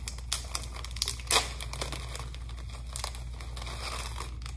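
Small jewelry packaging crinkling and rustling in the hands as a necklace is unwrapped, a run of irregular crackles, loudest about a second in.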